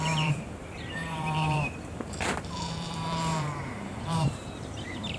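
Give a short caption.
Ewe in labour calling again and again with short, low bleats, about eight of them, while she strains through contractions. Birds chirp faintly in the background.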